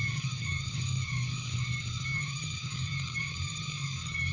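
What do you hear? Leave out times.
Frogs and insects calling together.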